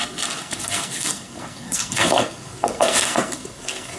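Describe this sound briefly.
Scattered clinks, taps and short rustles of dishes and food being handled at a table while fresh spring rolls are assembled.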